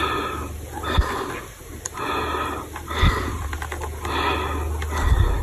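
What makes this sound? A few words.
breathing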